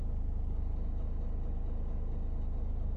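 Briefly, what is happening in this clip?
Diesel engine of a Renault M180 Midliner truck idling steadily, heard from inside the cab as a constant low rumble.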